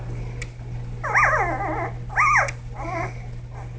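Newborn Labradoodle–Goldendoodle cross puppy whimpering: two loud, high squeals that rise and fall in pitch about a second apart, then a fainter third one.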